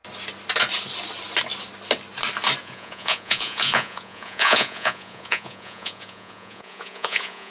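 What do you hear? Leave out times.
Glass jars with screw lids clinking and knocking against each other and a metal tray as they are picked up, turned upside down and set back down.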